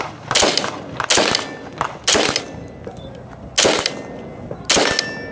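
AR-15 carbine firing five single aimed shots, unevenly spaced about one to one and a half seconds apart, each with a short echoing tail and a faint high ring after some of them.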